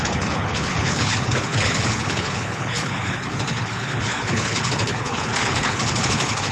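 Steady running noise of a moving double-decker bus heard from its upper deck: engine hum and road noise, with a short louder burst of noise about five and a half seconds in.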